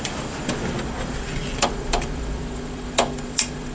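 A few sharp clicks, four in all, the loudest near the end, over a faint steady hum that comes in about halfway through.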